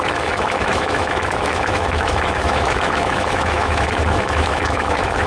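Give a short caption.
Sugar syrup boiling steadily in a pot with diced watermelon rind in it: a dense, even crackle of small bursting bubbles. The rind pieces are being candied in the syrup on a medium flame.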